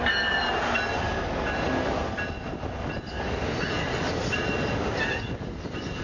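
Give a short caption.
NJ Transit PL42AC diesel passenger locomotive and its bilevel coaches passing close by, rumbling and clacking over the rail joints.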